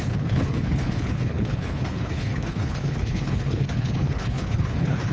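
Car driving slowly along a flooded road, heard from inside the cabin: a steady low engine and road rumble under a hiss of rain.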